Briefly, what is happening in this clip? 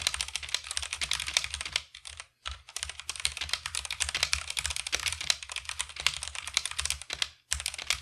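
Stock Redragon K631 Castor 65% mechanical keyboard with red linear switches and a plastic plate, typed on fast and continuously with several short pauses. The keystrokes sound plasticky and cheap, with little or no ping.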